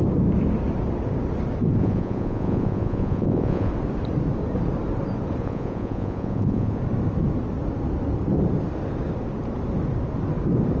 wind in the other dome
wind through a decaying geodesic dome, teufelsberg, berlin